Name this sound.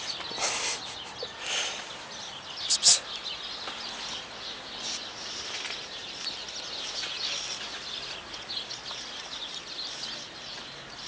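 birds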